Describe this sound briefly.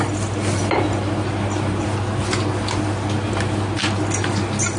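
Wooden rolling pin rolling dough out on a stone board, with irregular light clicks and clinks as the pin moves back and forth, over a steady low hum.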